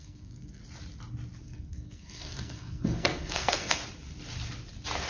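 Clear plastic bag crinkling as an electric mosquito racket is pulled out of it: faint at first, then bursts of crackly rustling from about three seconds in, loudest near the end.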